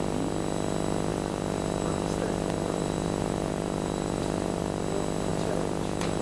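Steady low hum, with a few faint, brief sounds over it.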